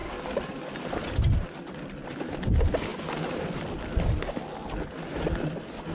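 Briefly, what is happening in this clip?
Bicycle ridden over rough ground, with wind buffeting the action-camera microphone in repeated low thumps, and scattered clicks and rattles from the bike.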